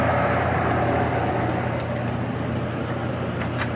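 Crickets chirping: short high chirps about once a second, at two slightly different pitches, over a steady hiss, with a few faint clicks near the end.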